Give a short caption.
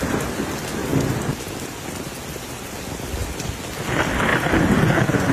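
Steady heavy rain pattering on a wet lane during a thunderstorm.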